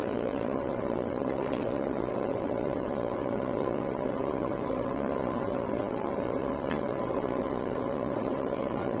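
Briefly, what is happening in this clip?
Diesel engines of a JCB 3DX backhoe loader and a tractor running steadily at a constant speed while the backhoe digs and loads soil, with a few faint knocks.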